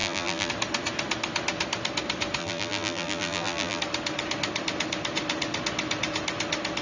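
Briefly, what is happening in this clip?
A4 paper sheeting and ream-packing machine running, with a fast, even clatter over a steady hum.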